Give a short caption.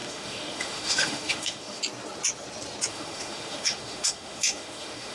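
Plastic wrapping on a small lipstick package being picked at and torn open, giving irregular sharp crackles and snaps.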